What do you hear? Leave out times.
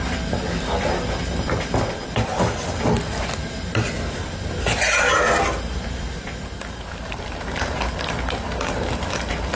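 A spatula stirring thick peanut sauce in a metal pot: scattered clicks and scrapes against the pot.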